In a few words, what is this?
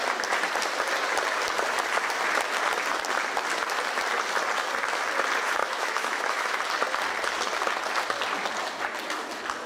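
applause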